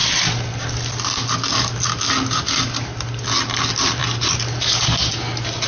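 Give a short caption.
Fillet knife cutting along a scaled redfish on a wooden cutting board: irregular rasping and scraping strokes as the blade works through scales, skin and flesh, with a few light knocks.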